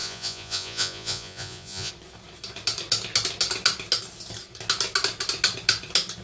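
A hand whisk clicking and scraping against the side of a stainless steel pot as whipped egg whites are folded into an egg-yolk and mascarpone cream. The clicks come quick and irregular, and grow denser from about three seconds in.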